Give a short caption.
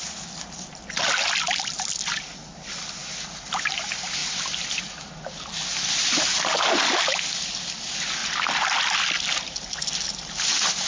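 Water sloshing and splashing as a hooked tench is played at the bank's edge and scooped into a landing net: irregular splashes.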